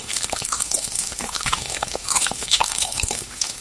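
Close-miked biting and chewing of honey jelly: many sharp crackles and crunches of its sugary crust, mixed with wet, squishy sounds of the soft jelly.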